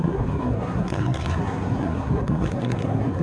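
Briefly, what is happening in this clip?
Wind buffeting the microphone of a camera mounted on a moving road bike, a steady rushing noise mixed with tyre-on-asphalt road noise. Short knocks come through now and then as the bike and camera mount jolt over the road surface.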